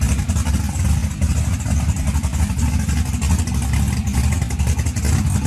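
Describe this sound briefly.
Drag car's engine running at idle, a loud, heavy rumble with a choppy, uneven pulse.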